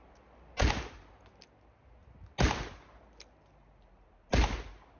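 Pietta reproduction 1851 Colt Navy cap-and-ball revolver in .44 calibre, loaded with 18 grains of black powder, fired three times about two seconds apart; each shot is a sharp crack with a short echoing tail. Faint clicks come between the shots.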